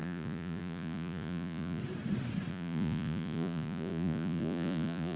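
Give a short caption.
Many motorcycle engines running as a column of bikes rolls past at walking pace, throttles blipped so the revs rise and fall again and again, overlapping one another.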